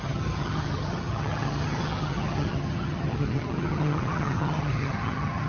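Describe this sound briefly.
Busy street ambience.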